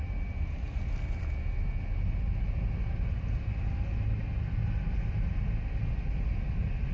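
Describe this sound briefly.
Steady low rumble, with faint thin high tones drifting in and out.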